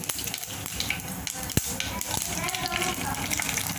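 Mustard seeds crackling and popping in hot oil for a tempering: a steady sizzle full of small quick pops, with one sharper pop a little under two seconds in.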